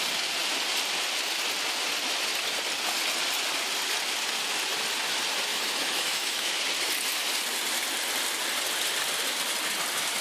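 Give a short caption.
Heavy hail mixed with rain falling on the street and parked vehicles: a steady, dense patter with no break or change.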